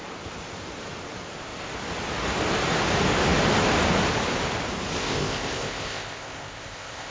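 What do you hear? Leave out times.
Ocean surf washing onto a beach: a steady rushing hiss that swells as each wave breaks and fades as it runs back.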